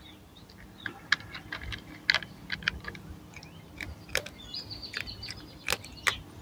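A cat chewing dry kibble: a quick, irregular run of crisp crunches as the pellets break between its teeth.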